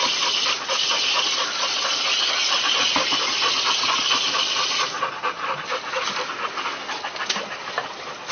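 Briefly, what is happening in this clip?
Pit bull-type dogs panting hard and fast in a steady, even rhythm of breaths while locked in a mating tie.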